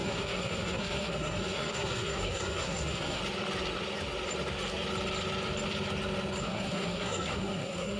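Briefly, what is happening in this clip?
John Deere 8430 tractor's 9.0 L six-cylinder turbo diesel running steadily at full throttle under heavy draft load, pulling a subsoiler's shanks through clay soil, with scattered sharp clicks.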